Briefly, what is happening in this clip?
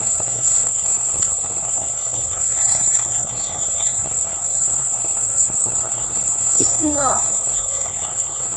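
Insects, crickets, keeping up a steady high-pitched drone, with faint small chirps now and then.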